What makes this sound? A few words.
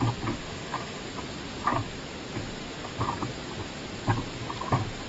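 boat hull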